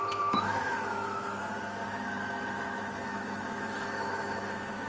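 Electric stand mixer running, its dough hook kneading flour with water being added for bread dough. The motor gives a steady whine that rises slightly in pitch about a second in and then holds.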